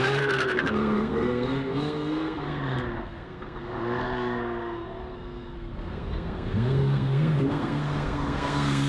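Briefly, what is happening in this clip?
Sports cars driving off one after another, engines revving. First a Jaguar F-Type convertible, its revs rising and falling over several gear changes.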